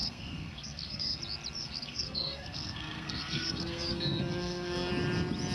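Engine of a Seagull Extra 300S radio-controlled model plane with an O.S. Max engine droning in flight, its tone rising slightly and growing louder from about one and a half seconds in as it comes closer. Small birds chirp repeatedly throughout.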